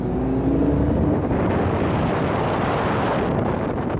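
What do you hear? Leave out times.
Lamborghini V10 engine running ahead, its pitch rising and falling.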